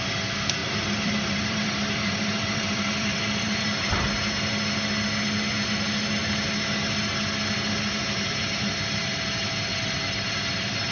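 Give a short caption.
Hardinge HLV-H toolroom lathe with its spindle running.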